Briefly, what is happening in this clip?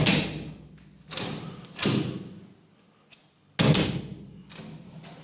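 Aluminium-framed glass door being swung and pulled shut several times, with loud sudden clacks and bangs as it closes and the Lockwood mortice lock's latch meets the electric strike, each hit ringing briefly. The latch is being tested into the newly fitted strike.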